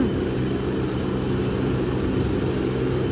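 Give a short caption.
Helicopter running on the ground at idle, its engines and rotor making a steady, unchanging low drone.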